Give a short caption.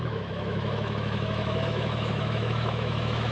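John Deere tractor's diesel engine running under load while the cage-wheeled tractor works through a flooded, muddy paddy field.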